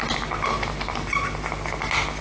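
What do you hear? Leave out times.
Marker writing on a glass lightboard.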